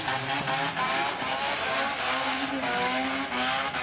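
Drag-race cars' engines revving hard as they launch and accelerate down the strip, the pitch climbing again and again.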